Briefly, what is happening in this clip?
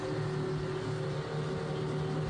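Speedboat engine running steadily at speed while towing, with the rush of its wake water over a steady engine drone.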